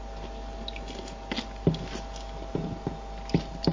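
A few soft, scattered clicks and knocks as a ceramic water bowl is handled and tipped at the back of a plastic snake tub, over a steady low hum.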